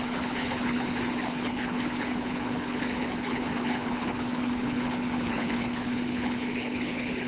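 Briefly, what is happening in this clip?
John Deere combine harvester running steadily, its engine and threshing works droning while threshing hand-fed cut mustard plants.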